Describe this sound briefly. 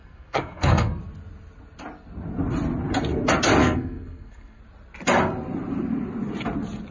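Aluminium checker-plate drawers and a slide-out anvil tray being pulled open on their runners, with sharp latch clicks and metal clunks.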